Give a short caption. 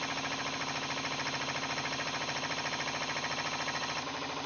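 Small 90° V-type Stirling hot-air engine (GT03) running fast and steadily, with a rapid even rhythm, turning its belt-driven generator.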